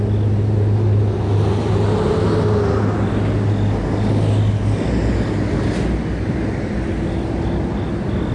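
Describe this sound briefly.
Road traffic going by.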